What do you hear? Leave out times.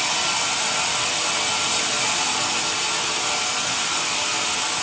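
Sawmill band saw running with its blade cutting through a pine beam on the log carriage: a steady high hiss of blade through wood.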